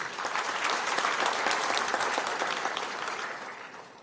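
Audience applauding in a large hall, the clapping building over the first second and dying away toward the end.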